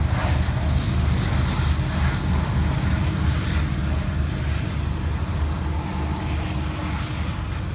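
Diesel locomotive engine running close by: a loud, steady, low throbbing rumble that eases slightly toward the end.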